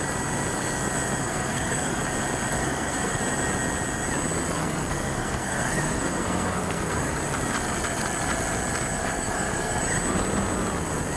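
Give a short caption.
E-Flite Timber's brushless electric motor and propeller running with the plane on the ground, its pitch rising and falling with the throttle, over a steady rush of propeller wind across the belly-mounted camera's microphone.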